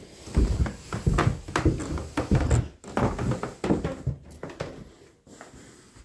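Footsteps of a person walking across a tiled floor, about one step every two-thirds of a second, with some handling noise. They fade to quiet room tone about four seconds in.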